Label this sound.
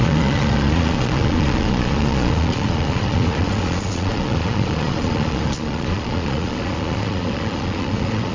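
vehicle engine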